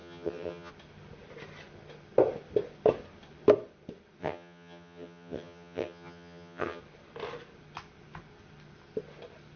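Wooden spatula scraping and knocking against a pot as a thick cooked batter is scooped out into a plastic tray: irregular short taps and scrapes, a few sharper knocks, over a faint steady hum.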